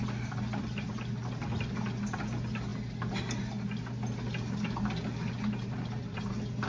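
Elliptical trainer running under a person's stride: a steady low hum from the machine with scattered light clicks and ticks from its moving parts.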